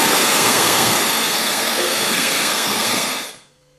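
Steady white-noise hiss from a courtroom's sidebar masking system, turned on to keep a bench conference from being overheard. It cuts in suddenly and fades out after about three and a half seconds.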